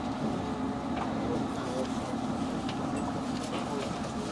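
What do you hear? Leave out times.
Inside a London Underground Metropolitan line train running between stations: a steady rumble of wheels and traction equipment.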